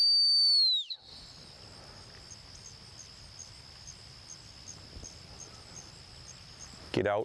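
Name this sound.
dog whistle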